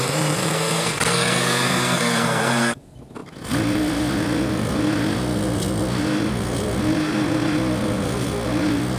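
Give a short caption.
Small gasoline engine of a yard power tool running steadily.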